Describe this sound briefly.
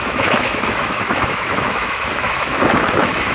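Express passenger train running along the line: a steady rumble and rush of air, with the wheels clicking and clattering over rail joints again and again.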